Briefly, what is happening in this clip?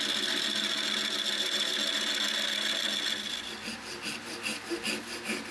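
Small wood lathe running with a steady motor hum while the spinning epoxy-resin knob is hand-sanded.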